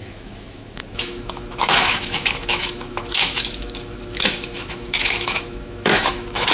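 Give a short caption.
Small plastic and metal parts of a dismantled diecast model car clicking and clattering against a clear plastic bowl and the tabletop as they are handled.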